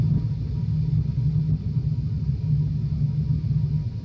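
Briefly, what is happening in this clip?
Loud, steady low drone of an airliner's engines and airflow, heard from inside the passenger cabin during the final approach to landing.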